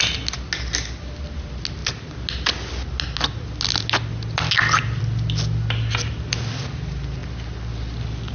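Thin plastic slime cup and its snap-on lid crackling and clicking as the lid is pried off and the cup is handled, a run of sharp clicks that is busiest about three and a half to four and a half seconds in.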